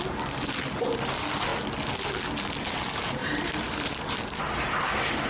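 Sliced lemons being tossed with sugar in a bowl by a hand in a plastic glove, to coat them for lemon syrup: an irregular wet crackling and rustling of sugar, fruit and glove.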